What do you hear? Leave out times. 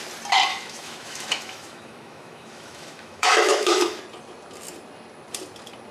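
Chrome wheel center cap being knocked into place on a steel Rally wheel: a few metallic clanks and knocks.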